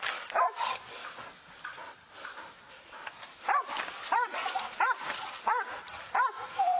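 Police K9 dog barking in a run of about seven short barks from a little under halfway in, worked up after the apprehension. A sharp click at the very start.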